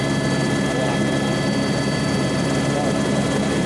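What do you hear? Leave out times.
Airbus H125 (AS350 B3e) helicopter in flight, heard from inside the cabin.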